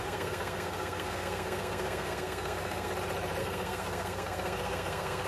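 Electric sewing machine running steadily at speed, its needle stitching together the coiled fabric rows of a jelly roll rug.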